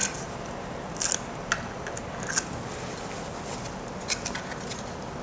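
Scattered light clicks and handling noises from small plastic network adapters and their cables being handled and pressed against a wooden board wall, over a low steady room hum.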